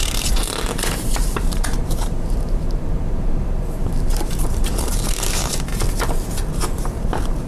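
Paper rustling and crinkling as a small folded instruction manual is opened and its pages handled, louder near the start and again about two-thirds of the way through, with a few light ticks.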